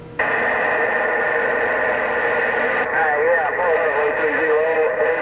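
President HR2510 radio receiving on 27.085 MHz. A short steady tone gives way, under half a second in, to loud hiss with a steady whistle. From about halfway, a faint voice of a distant station comes through the noise.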